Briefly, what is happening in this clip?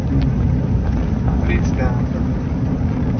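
Steady low drone of a vehicle's engine and tyres on an unpaved road, heard from inside the cabin while driving, with faint voices in the background.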